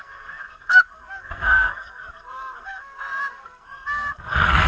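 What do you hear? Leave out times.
A flock of snow geese honks over and over, with many calls overlapping.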